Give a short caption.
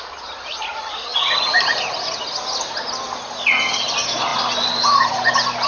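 Birds chirping and calling, with many short high chirps and whistles overlapping in a dense chorus.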